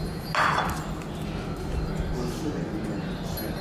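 A single sharp clink of a metal fork against a ceramic dinner plate about half a second in, with a short ringing tail.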